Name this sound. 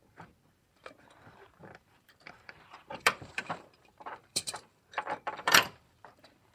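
hand tools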